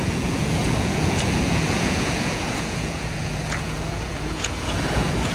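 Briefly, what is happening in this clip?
Sea surf washing against the shore, mixed with wind buffeting the microphone.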